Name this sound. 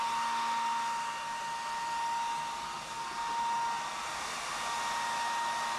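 hair dryer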